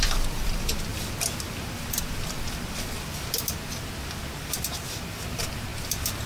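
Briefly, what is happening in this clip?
Metal clinks of a three-prong adjustable oil filter wrench on a spin-on engine oil filter as it is fitted and turned.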